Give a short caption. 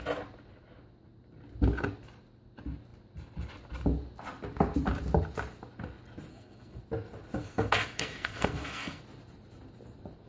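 A cat scrabbling and bumping about inside a cardboard box, claws scratching and rubbing on the cardboard, in irregular bursts.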